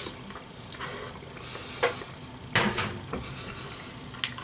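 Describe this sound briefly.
Eating noodles with a metal fork from a bowl.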